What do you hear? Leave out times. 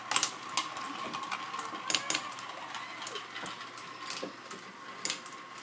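Plastic toy marble run running: its motorized marble lift gives a thin, steady whine while the marbles click and clatter irregularly along the plastic tracks and lift.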